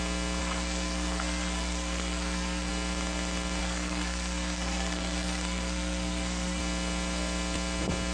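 Steady electrical mains hum in the recording, with a single soft thump about seven and a half seconds in.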